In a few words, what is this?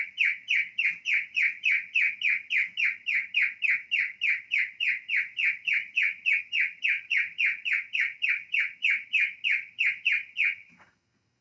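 cockatiel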